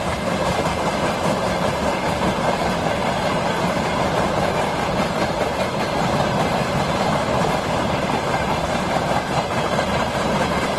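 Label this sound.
freight train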